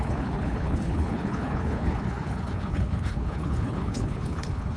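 Dogs play-wrestling, a French bulldog and a larger dog vocalising at each other, over a steady low rumble.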